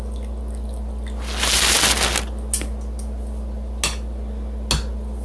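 Wool and silk roving squished down into a glass measuring cup of liquid dye, with a short wet rush about one and a half seconds in and three sharp clicks of metal tongs against the glass. A steady low hum runs underneath.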